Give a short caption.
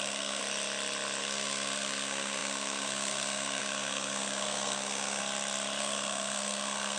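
A garden tractor's engine running hard and steady under load while it pulls a weight-transfer sled in a tractor pull.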